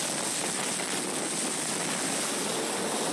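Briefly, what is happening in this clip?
A small motorboat under way on a river, its motor running steadily under a loud, even rush of wind on the microphone.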